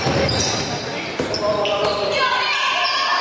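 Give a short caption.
Live basketball game sounds in an echoing gym: a basketball bouncing on the wooden court, with players and bench calling out throughout and scattered sharp knocks and squeaks.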